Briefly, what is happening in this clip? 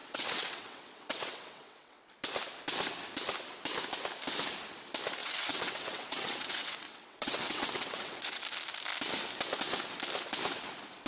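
Aerial fireworks bursting.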